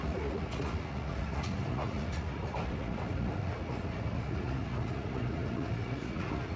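Passenger train moving slowly and gathering speed, heard from inside a carriage at an open door: a steady rumble of the carriage on the rails with scattered wheel clacks.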